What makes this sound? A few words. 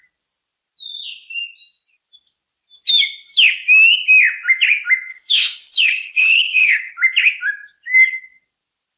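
leafbird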